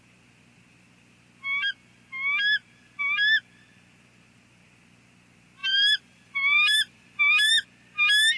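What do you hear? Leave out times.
Bald eagles calling on the nest as the pair mate.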